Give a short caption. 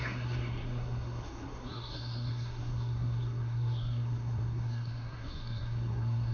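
Outdoor woodland ambience: birds chirping faintly now and then over a steady low hum.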